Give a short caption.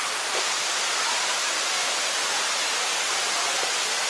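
Small waterfall cascades rushing over rocks in a forest stream, a steady, even hiss of falling water.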